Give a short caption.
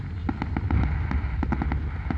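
Aerial fireworks going off in quick succession.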